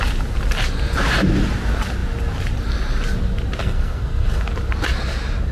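Footsteps of a person walking, with a louder thump about one and a half seconds in, over a steady low rumble.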